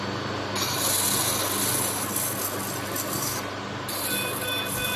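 Electrosurgical cautery pencil in use on tissue: two bursts of hissing sizzle, about three seconds and then about two seconds long. A faint high tone runs through the second burst.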